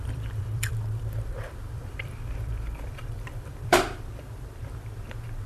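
Close-miked chewing and biting of noodle soup with fish balls, soft mouth sounds and small clicks over a steady low hum, with one short sharp noise about four seconds in.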